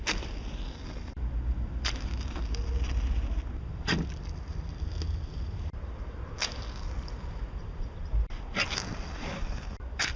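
Strike-anywhere 'cowboy' matches being struck on rough surfaces (a wooden table, a bench, a roof tile): about seven sharp scratches a second or two apart as the match heads catch, two of them close together near the end.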